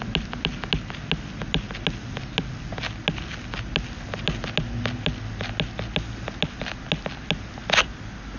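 Stylus tip tapping and clicking on a tablet screen while handwriting: about twenty short, sharp clicks at irregular spacing, roughly two a second, stopping near the end.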